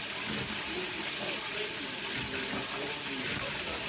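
Kitchen knife chopping rolled-up cabbage leaves on a cutting board, a few irregular strikes, over the steady sizzle of cabbage frying in bacon grease.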